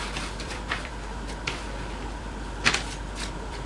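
Young cocker spaniel puppies scrabbling and shuffling about on fleece bedding and newspaper: irregular soft scratchy rustles, with a few louder ones about two and a half and three and a half seconds in.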